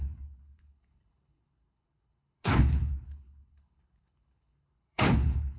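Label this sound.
rifle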